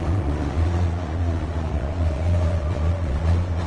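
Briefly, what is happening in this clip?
Electric commuter train running past close by in an underground station: a steady heavy rumble of wheels on rails, with a faint whining tone over it.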